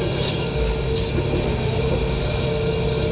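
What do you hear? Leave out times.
Hitachi crawler excavator's diesel engine and hydraulics running steadily while it digs and loads gravel: a continuous hum with steady higher tones over it.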